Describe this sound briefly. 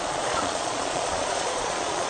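Miele canister vacuum cleaner running, its floor head being pushed over a wooden floor: a steady, even rushing hiss of suction.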